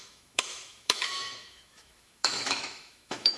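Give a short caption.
Hammer blows on the hub of a Bandit 1890XP chipper's twin-disc clutch, tapping it onto its shaft.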